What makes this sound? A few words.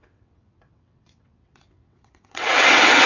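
power tool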